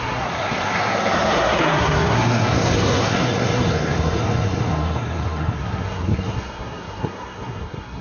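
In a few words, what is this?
fire engine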